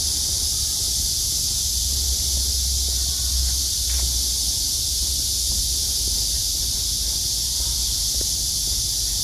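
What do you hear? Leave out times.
A chorus of summer cicadas buzzing: one continuous high-pitched drone that holds steady throughout, with a low rumble underneath.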